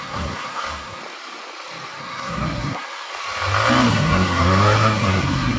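Yamaha MT-15's single-cylinder engine pulling through traffic. Wind buffets the helmet microphone in gusts for the first half. About halfway through, the engine note climbs as the bike accelerates.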